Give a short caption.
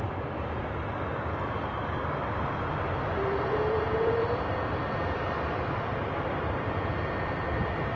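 Tupolev Tu-95MS's Kuznetsov NK-12 turboprop engines running on the ground with their contra-rotating propellers turning.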